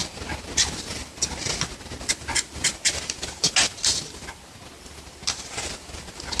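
Felt-tip marker drawing on folded origami paper: faint, short scratching strokes, one after another, with a few sharper ones near the end.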